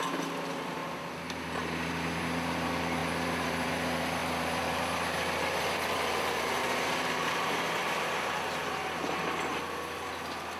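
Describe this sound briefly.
Case IH tractor on rubber tracks pulling a cultivator through soil: the engine runs steadily under load over the noise of the tines and packer rollers working the earth.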